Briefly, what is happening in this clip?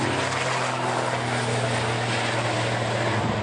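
Racing trucks' diesel engines running hard at speed around the circuit, a continuous loud drone whose pitch shifts several times as they accelerate and change gear.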